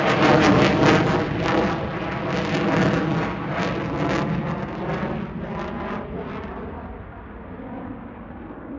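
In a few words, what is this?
jet engine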